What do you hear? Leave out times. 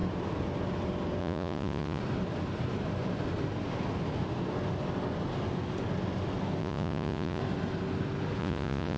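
Mercedes-Benz C63 AMG's 6.2-litre V8 running hard at a steady high speed, its note barely changing, under loud wind and road noise inside the cabin. The car is sitting on its 250 km/h speed limiter and can go no faster.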